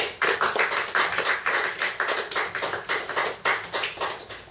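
Small audience applauding: many quick, overlapping claps that die away near the end.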